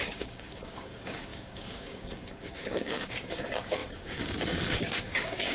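Black disposable gloves being pulled on: rubbery rustling and stretching with scattered sharp snaps, busier and louder in the second half.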